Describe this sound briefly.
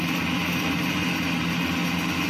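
Yanmar YH850 rice combine harvester's diesel engine running steadily as the machine harvests, a constant drone that grows slowly quieter as the combine moves away.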